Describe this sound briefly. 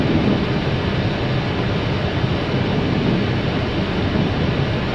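Steady rushing airflow and engine noise inside an Airbus A319 cockpit on final approach, with the landing gear extended.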